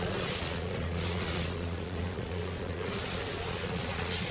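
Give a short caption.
Wind buffeting the microphone and water rushing past the bow of a moving boat, over the low steady hum of the boat's motor.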